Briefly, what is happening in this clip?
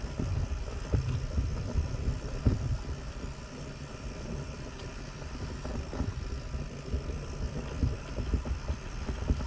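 Mountain bike ridden on a trail: gusting wind rumble on the action camera's microphone with rattle and knocks from the bike and tyres over the ground.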